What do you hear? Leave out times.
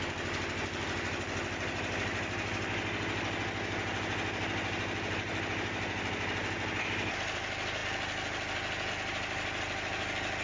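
Engine of a water-well boring rig running steadily, powering the hydraulic drill as it bores the well.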